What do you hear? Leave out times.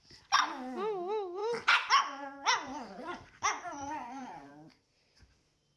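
Chihuahua barking.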